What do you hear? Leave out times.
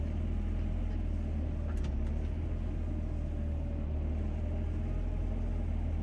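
Doosan DX55 mini excavator's diesel engine running under load, a loud steady low drone heard close from the cab as the machine digs the trench and swings to dump the spoil.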